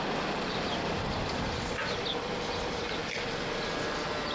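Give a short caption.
Street ambience: a steady hum of road traffic with cars passing by in slow swells.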